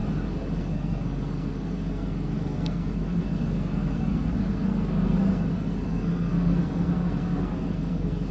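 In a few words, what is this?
laser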